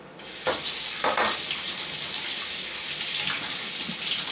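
Kitchen tap turned on about half a second in and running steadily, with splashes as hands are rinsed under the stream.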